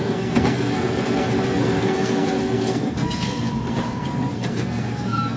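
Steady mechanical hum and background noise, with a thin steady tone partway through and a few short faint beeps near the end.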